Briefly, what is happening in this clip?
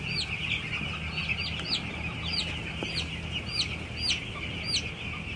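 A shed full of young broiler chicks peeping: a dense chorus of many overlapping short, high cheeps, each dropping quickly in pitch.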